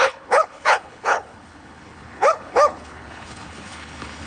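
Dog barking in short, sharp barks: four quick ones in the first second or so, then two more close together about two and a half seconds in.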